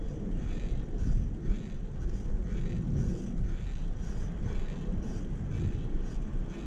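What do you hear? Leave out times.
Wind buffeting the microphone and tyre-on-pavement rumble from a bicycle moving along a road, with faint regular ticking throughout.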